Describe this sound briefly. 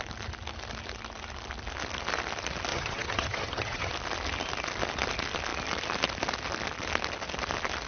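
Rain falling, with many separate drop ticks in a steady hiss.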